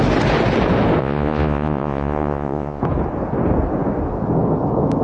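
Thunder: a sudden loud clap that rolls on into a long rumble and slowly fades, with two brief sharper cracks about two and a half and four and a half seconds in.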